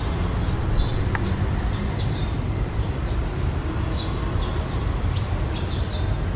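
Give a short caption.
Birds calling in the trees.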